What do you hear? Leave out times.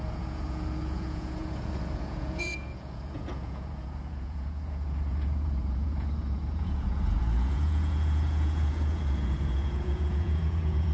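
Diesel engines of a tracked excavator and a dump truck running steadily while dirt is loaded into the truck bed.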